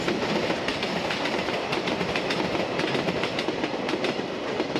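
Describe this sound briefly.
Freight train of container flat wagons rolling past, a steady rumble with wheels clattering over the rail joints.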